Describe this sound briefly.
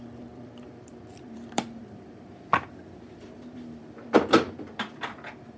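Scattered clicks and knocks of kitchen items being handled.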